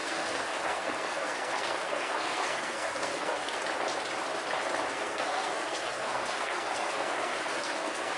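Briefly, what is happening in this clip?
Steady rain falling: a dense, even hiss of many drops at a constant level.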